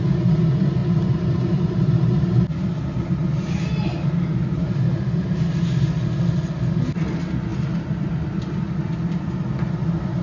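A steady low mechanical hum, like a motor running. About six seconds in, a light hiss of sesame seeds being poured into a dry iron wok.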